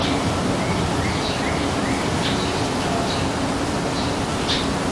Soundscapes > Urban
exterior deck 20250507 01
Part of my "home ambience journal" pack, documenting an urban location over time under different environmental conditions. See the pack description for more about this location and its sonic characteristics. The ambiance of the rear deck of a house in the Central Hill neighborhood of Somerville, Massachusetts, in the Boston region. Recorded on 2025-05-07 at about 14:20. It was warm but cloudy: about 71F / 22C, 54% humidity, light breezes. The weather's not as sunny and the microphone pattern is different. This recording captures the sounds of bees buzzing in the wisteria bush that's about 5 yards / meters away from the listening position. The microphone pattern is different to portray this more clearly. The wisteria had just bloomed and there were a huge number of big bumblebees buzzing around in it. Audible elements: * Birds (House Sparrow, Mourning Dove).
ambiance, ambience, birds, boston, field-recording, massachusetts, somerville-ma, spring